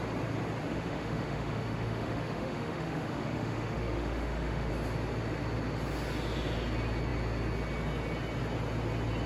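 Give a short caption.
Tokyo Metro Ginza Line 1000-series train pulling out of the station and running past alongside the platform. The rumble builds.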